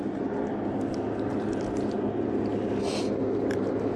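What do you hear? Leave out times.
A motor on a fishing boat humming steadily at an even pitch.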